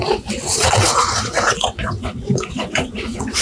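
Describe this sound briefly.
A person biting into a sub sandwich on a soft, barely toasted roll and chewing it.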